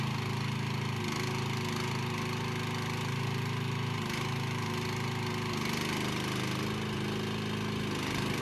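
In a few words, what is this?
excavator engine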